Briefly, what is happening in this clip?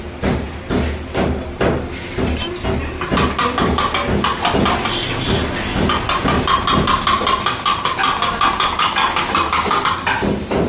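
A spoon beating eggs in a steel tumbler.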